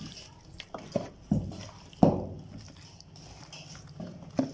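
Raw carp pieces being worked by hand in a thick spice paste in a steel bowl: wet squelching with irregular knocks of fish against the metal. The sharpest knock comes about two seconds in.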